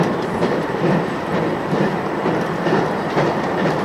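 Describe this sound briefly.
Cabin running noise of a JR Shikoku 2700 series diesel limited-express train under way: a steady rumble of wheels on rail and the underfloor engine, with a few faint rail clicks.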